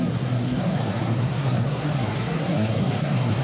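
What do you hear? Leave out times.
Several dirt-track modified race cars' engines running hard together as the pack races through a turn. The sound is loud and continuous, with overlapping engines that swell and ease a little as cars pass.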